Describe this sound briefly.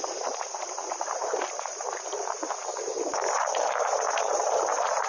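Steady high-pitched insect drone.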